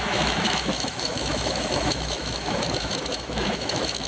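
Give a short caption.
Wind rushing and buffeting over a bicycle-mounted camera's microphone as a road bike rides at race speed in a pack, with rolling tyre and road noise underneath.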